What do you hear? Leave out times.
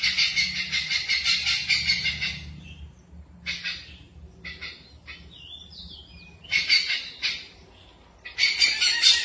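Bird calls.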